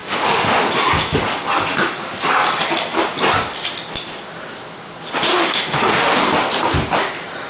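Dog making whining and yipping play noises in bursts, with a brief lull about midway.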